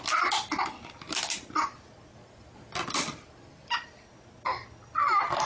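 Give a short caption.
Baby laughing in repeated short bursts.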